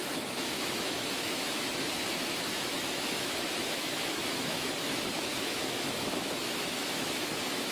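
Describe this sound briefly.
Sgwd yr Eira waterfall pouring down close at hand, heard from the path behind the falling curtain of water: a loud, steady rush of water with no change throughout.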